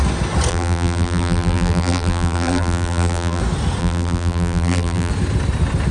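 Vintage tractors driving past close by, first a Lanz Bulldog with its single-cylinder two-stroke engine, then a Steyr tractor, with a deep, uneven engine rumble throughout. A few short sharp sounds rise above it, the loudest about one and a half and two and a half seconds in.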